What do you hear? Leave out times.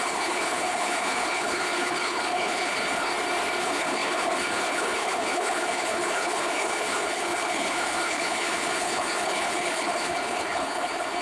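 Class 66 diesel-electric locomotive, with its two-stroke EMD V12, running light engine and approaching: a steady engine drone with held tones that grows steadily louder as it draws near.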